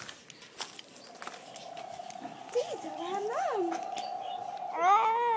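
Chickens calling: two short rising-and-falling calls midway, then a long, wavering, drawn-out call near the end.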